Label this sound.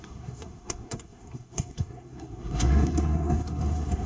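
car engine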